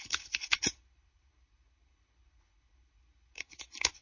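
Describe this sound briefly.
Makeup applicators and containers handled over clear slime: a few separate bursts of small crisp clicks, taps and scrapes.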